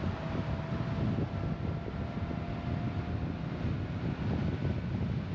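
Steady wind rush over the microphone and road noise while riding a Honda Gold Wing DCT motorcycle at road speed, with a faint steady hum underneath.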